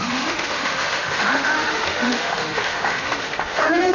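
Audience applauding steadily, with a few voices mixed in.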